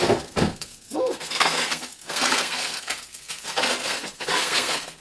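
Plastic bags of frozen peas and carrots rustling and crinkling in irregular bursts as they are rummaged out of a freezer drawer.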